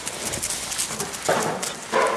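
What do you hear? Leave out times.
Golden retriever puppies yipping and whining as they play. A woman's voice and scattered taps and knocks are mixed in.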